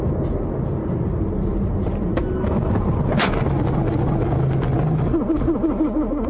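Loud, steady road and engine rumble inside a moving car, broken by a sharp impact bang about three seconds in: the car colliding.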